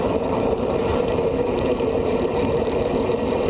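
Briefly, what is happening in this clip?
Mountain bike rolling along a paved path, heard through a bike-mounted camera: a steady hum from the tyres with rattle from the bike and mount.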